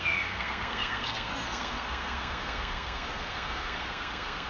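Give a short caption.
Small birds chirping in short scattered phrases over steady outdoor background noise with a low rumble.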